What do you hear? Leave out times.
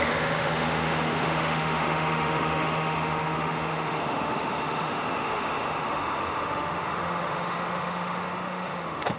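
Vehicle engine idling steadily, a low hum that fades slowly.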